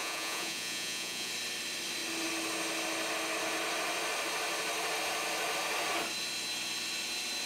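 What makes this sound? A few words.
belt grinder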